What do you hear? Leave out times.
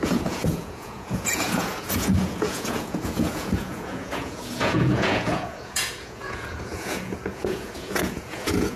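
Unboxing handling sounds: a plastic bag crinkling and a cardboard box rustling and knocking as things are lifted out, in irregular bursts.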